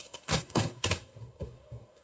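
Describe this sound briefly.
Sharp clicks of a metal pick working at the seam of a Xiaomi power bank's plastic case while trying to pry it open.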